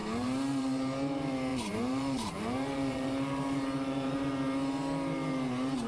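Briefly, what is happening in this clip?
Turbocharged Lynx snowmobile engine running at high revs through deep snow.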